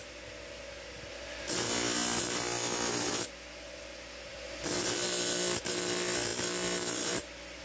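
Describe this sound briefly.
A motor-driven grinding wheel spins steadily with a constant hum.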